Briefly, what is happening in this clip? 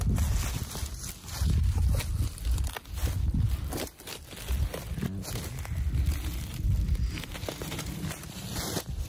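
Dry leaf litter rustling and crackling as a dead whitetail buck is handled and shifted on the ground.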